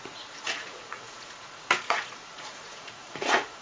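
Spoon clicking and scraping against a plastic bowl as chopped cooked beef foot, onion and pickled chiles are mixed: a few light, separate clicks, the sharpest about one and a half seconds in.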